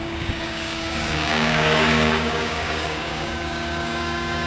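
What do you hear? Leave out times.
Electric SAB Goblin 570 RC helicopter flying aerobatics: a steady motor and rotor whine.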